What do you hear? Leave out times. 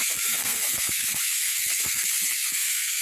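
Chopped red onion and garlic sizzling in hot cooking oil in a frying pan: a steady hiss with many small pops and crackles.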